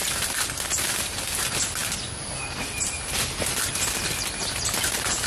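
Dense, irregular rustling and crackling of leaves and brush, with a faint thin note about two and a half seconds in.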